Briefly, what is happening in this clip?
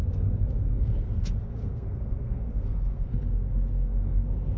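Car on the move, heard from inside the cabin: a steady low rumble of engine and tyre noise.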